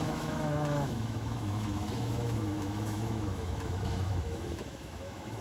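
Jeep Wrangler engine revving hard under load as it drives through deep mud and water, the revs rising and falling and then easing off about four and a half seconds in.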